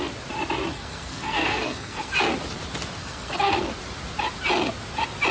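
Young rhinoceros hornbill calling: a series of about ten short calls, each a fraction of a second, coming every half second to a second.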